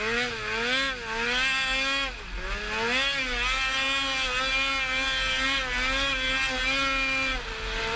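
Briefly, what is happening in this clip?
Snowmobile engine being ridden hard.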